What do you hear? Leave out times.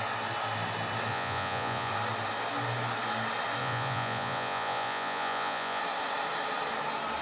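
Electric heat gun blowing steadily, shrinking heat-shrink tubing over a soldered resistor joint on a wire.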